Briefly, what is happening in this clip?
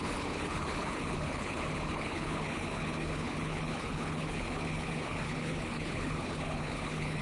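Large diesel coach engines running steadily as buses manoeuvre slowly.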